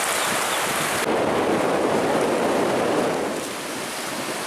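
Surf washing in over the shallows, a steady rush of water. It changes abruptly about a second in, then swells for a couple of seconds and eases off.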